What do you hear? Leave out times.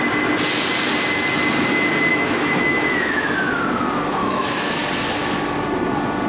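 Thermoforming machine running through its cycle.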